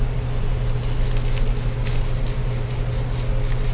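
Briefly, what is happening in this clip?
Toothbrush bristles scrubbing lightly over an alcohol-wetted MacBook logic board to clean off water-damage corrosion: faint scratchy strokes that come and go. Underneath, a steady low hum.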